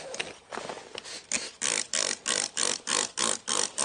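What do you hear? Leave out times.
Trigger spray bottle squirting isopropyl alcohol onto wader fabric.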